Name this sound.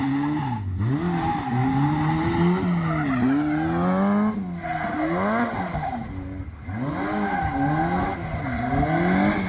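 sports car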